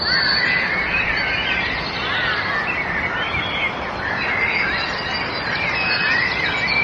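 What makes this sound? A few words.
birds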